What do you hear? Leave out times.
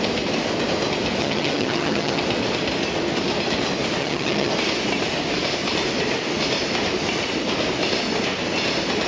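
Container freight train passing at close range, wheels clacking steadily over the rail joints.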